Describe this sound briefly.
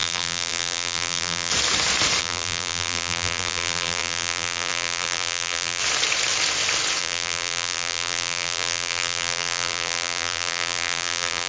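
Steak sizzling as it fries in a pan.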